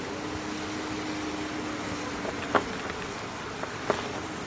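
Steady low hum of a distant motor, with three sharp knocks in the second half, the first, about two and a half seconds in, the loudest.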